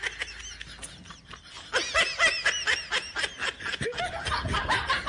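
Laughter in quick repeated bursts. It comes in two runs, a short one just after the start and a louder one about halfway through.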